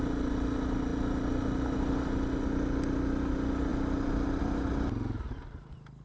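Honda CRF250L's single-cylinder 250 cc engine, with modified exhaust and airbox, running at a steady cruising speed under gravel and wind noise. About five seconds in the sound cuts off abruptly to a much quieter low rumble.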